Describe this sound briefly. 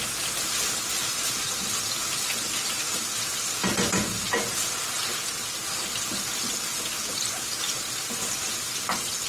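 Whole eggplants deep-frying in oil with a steady sizzle, while minced beef with onions and peppers is stirred in a steel pan beside them. A few sharp knocks.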